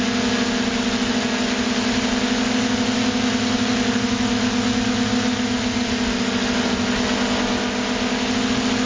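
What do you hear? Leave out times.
Electric motors and propellers of an FPV drone in flight, heard from its onboard camera.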